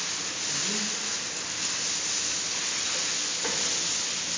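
Steady, even hiss from a running heat-transfer laminating machine.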